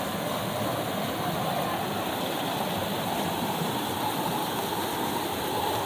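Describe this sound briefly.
Small river cascade: water pouring steadily over boulders and churning into the pool below, a continuous even rush of white water.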